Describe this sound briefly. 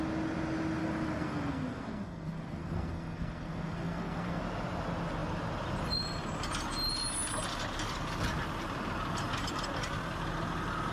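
Automated side-loader garbage truck's diesel engine running as it drives up, its pitch rising.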